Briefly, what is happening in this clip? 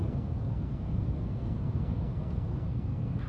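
Running noise of a Tokaido Shinkansen heard from inside the passenger cabin at speed: a steady low rumble with a fainter hiss above it, unchanging in level.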